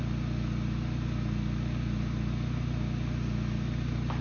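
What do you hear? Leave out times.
Sino Star S9 touchless car wash machine running with a steady low mechanical hum from its motor and pump as the gantry works over the car.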